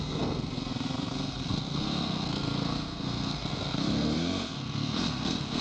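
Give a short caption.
Honda CRF250X enduro bike's single-cylinder four-stroke engine heard on board, running under throttle over rough ground.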